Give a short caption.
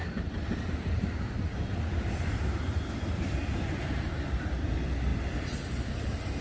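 Double-stack intermodal freight train rolling past: a steady rumble of well-car wheels on the rails, with high-pitched wheel squeal coming and going several times.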